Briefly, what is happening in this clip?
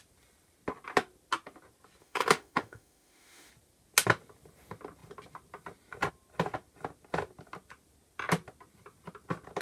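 Irregular clicks, knocks and rattles of a Roland PR-100 sequencer's case being turned over, set down and handled on a wooden workbench, its top cover being worked loose.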